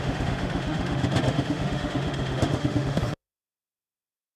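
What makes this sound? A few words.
tractor engine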